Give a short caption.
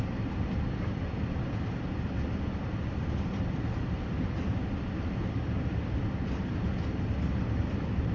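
Airliner cabin noise during the landing: a steady low rumble on short final.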